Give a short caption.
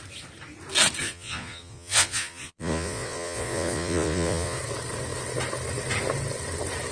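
Kitchen knife chopping spring onion and fresh herbs on a thick wooden chopping block.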